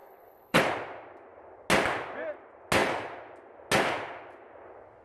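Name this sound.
rifle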